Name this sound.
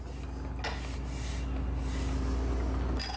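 bench vise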